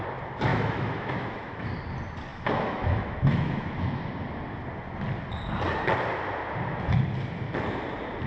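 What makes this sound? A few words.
squash ball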